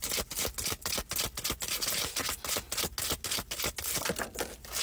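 A deck of tarot cards being shuffled by hand: a fast, dense run of crisp card clicks.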